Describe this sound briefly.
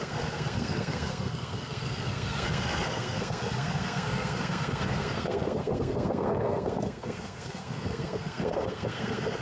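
Dump truck's diesel engine running while its hydraulic tipper bed rises and soil slides out of the bed, with scattered knocks of falling earth and stones.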